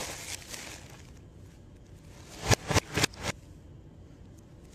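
Clear plastic bag being handled and crinkling: a soft rustle at first, then about four quick, sharp crinkles a little past the middle.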